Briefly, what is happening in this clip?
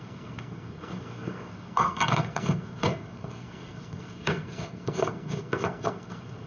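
Stainless steel outer lid being screwed onto a Thermos vacuum food jar by hand: scattered metal clicks and scrapes of the threads.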